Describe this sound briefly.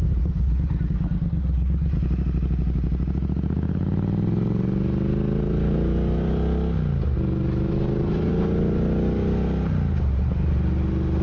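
Triumph Speed Twin 1200's parallel-twin engine under way: a steady low drone at cruising speed.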